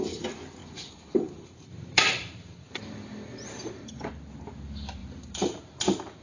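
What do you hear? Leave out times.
Metal clinks and knocks of a Nissan Diesel truck differential's drive pinion, bearing and gears being handled and fitted into the carrier.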